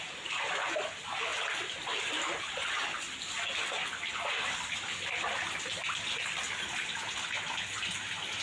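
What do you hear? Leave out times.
Footsteps wading through ankle-deep floodwater, splashing in a steady walking rhythm. After a sudden cut, heavy rain with water pouring off a roof into the flood, a steady rushing hiss.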